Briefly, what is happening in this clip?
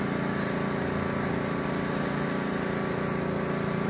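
Pressure washer running steadily, its small engine holding one pitch under the hiss of the high-pressure spray on the concrete sidewalk.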